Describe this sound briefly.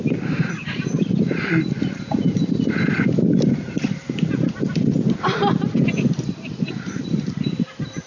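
Two dogs play-fighting, with irregular growls, grunts and scuffling that come and go in bursts.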